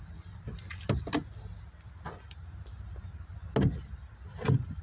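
Plastic clicks and knocks from a 2014 Honda CR-V's glove box as its sides are squeezed in and it drops down past its stops. Two small clicks come about a second in, and single knocks near four seconds and just under five seconds; the one near four seconds is the loudest.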